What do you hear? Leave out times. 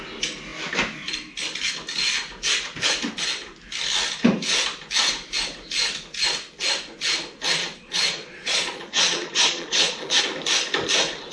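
A ratchet wrench clicking as the handlebar clamp bolts on a Harley Road King are tightened.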